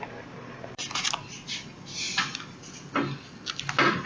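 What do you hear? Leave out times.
Rustling and scattered clicks from hands sewing a hair weft onto a mesh wig cap with a needle and thread close to the microphone.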